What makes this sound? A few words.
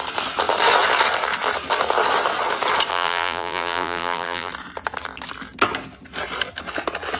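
pouring candy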